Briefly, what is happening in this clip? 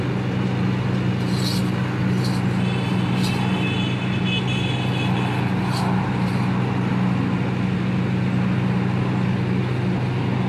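Steady low mechanical hum like a running engine, under a background haze.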